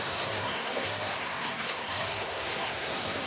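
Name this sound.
water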